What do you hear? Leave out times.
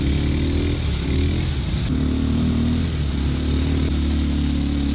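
Quad bike (ATV) engine running as it is ridden, its pitch rising and falling with the throttle, with a few abrupt changes where shots are cut together.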